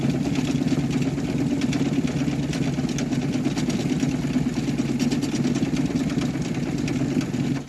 Sound effects > Other mechanisms, engines, machines
MACHMisc-Samsung Galaxy Smartphone, CU Tree Shaker Nicholas Judy TDC
A tree shaker. Recorded at Hanover Pines Christmas Tree Farm.
machine, foley, tree-shaker, Phone-recording